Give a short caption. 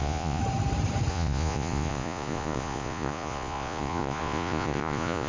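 Motorbike engine running steadily with road and wind noise.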